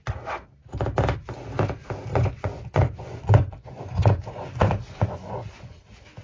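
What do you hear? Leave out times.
Fabric being cut with scissors and handled on a cutting mat: repeated snips and rustling of the cloth.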